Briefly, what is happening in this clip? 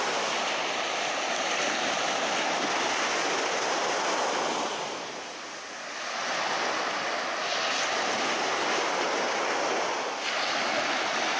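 Sea waves breaking and washing up on a sandy beach, with wind buffeting the microphone. The sound changes abruptly several times between louder and softer stretches.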